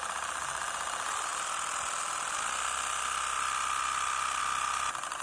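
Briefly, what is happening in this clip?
Cut-open piston engine running fast, with a dense, rapid mechanical clatter from its exposed pistons and connecting rods.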